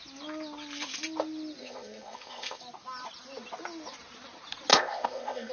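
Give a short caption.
Domestic hens clucking.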